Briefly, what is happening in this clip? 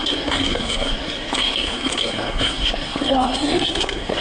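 Indistinct voices talking in a stone railway tunnel, over footsteps on the rubble-strewn floor and scattered clicks.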